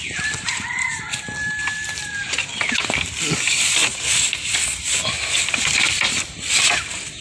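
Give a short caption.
Bamboo slats of a fence frame being hammered.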